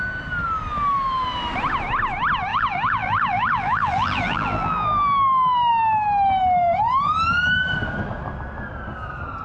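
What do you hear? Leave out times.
Emergency vehicle siren wailing.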